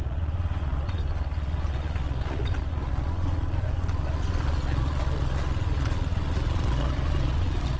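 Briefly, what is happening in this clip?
A small motorcycle engine running steadily at low speed, its low hum unbroken throughout.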